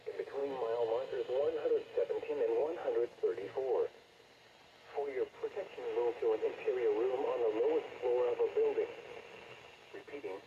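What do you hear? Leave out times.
A Midland weather alert radio's small speaker plays the NOAA Weather Radio broadcast voice reading out a severe thunderstorm warning. It comes in phrases broken by short pauses, and the sound is thin and narrow.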